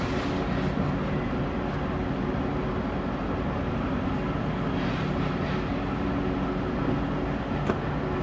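Cat 330DL excavator's six-cylinder diesel engine running steadily under load as the machine digs, swings and dumps into a dump truck, with brief hissing bursts and a single sharp knock about seven and a half seconds in.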